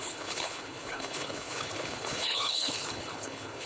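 Short, high-pitched cat mews, one about two-thirds of the way in and a louder one at the end, over faint clicks and rustles.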